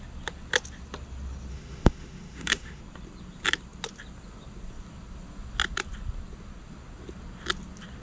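Scissors snipping through the small bones of a flounder: about ten short, sharp clicks at irregular spacing, with one duller knock about one and a half seconds in.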